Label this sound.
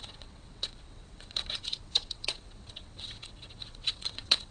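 crow beak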